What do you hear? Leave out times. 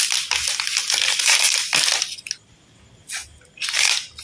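Stiff plastic florist wrapping sheet crinkling and rustling as it is handled and unrolled.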